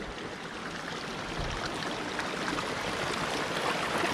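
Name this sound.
water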